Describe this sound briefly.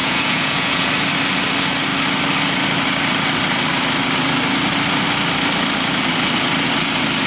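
Norwood Frontier OS-27 manual bandsaw mill running steadily, its small gasoline engine driving the band blade as the saw head is pushed along the track through a log.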